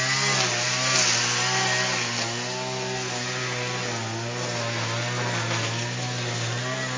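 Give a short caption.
An engine running steadily, its pitch wavering slightly.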